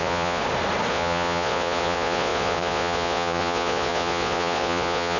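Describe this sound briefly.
Steady rush of churning wake and propeller wash behind a 1998 Sea Ray 330 Sundancer running under power, with a faint engine drone underneath.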